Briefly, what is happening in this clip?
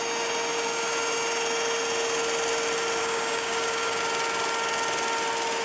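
Electric timber-beam notching machine running, its milling cutters cutting a corner notch into a profiled wooden beam: a loud, steady whine over the noise of cutting wood.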